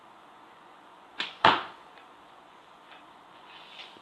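An arrow shot from a bow at a cardboard target: two sharp cracks about one and a half seconds in, a quarter second apart, the second louder with a short ringing tail.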